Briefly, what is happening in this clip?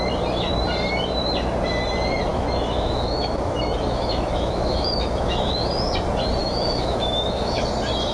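Juvenile bald eagles giving rapid, high chirping calls without a break, over a steady low rumble and hum from the nest-cam microphone.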